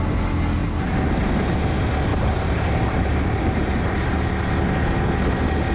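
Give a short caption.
Motorcycle engine running steadily on the move.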